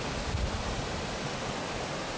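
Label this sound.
waterfall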